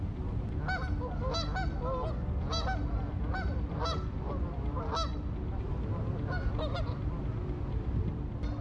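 Canada geese honking: a rapid run of short calls for several seconds, a pause, then more calls near the end, over a steady low rumble.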